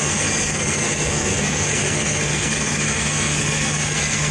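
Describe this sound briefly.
Steady hum and hiss of running machine-shop machinery around a DMG Mori NHX 8000 horizontal machining center, a constant low drone under a high hiss with no change in pitch or level.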